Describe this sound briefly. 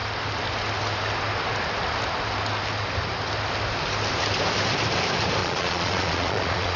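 Sea waves washing against a rocky shore: a steady wash of surf.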